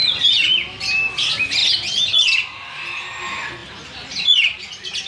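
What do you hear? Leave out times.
Many caged birds chirping and squawking together, their short high calls overlapping almost without a break.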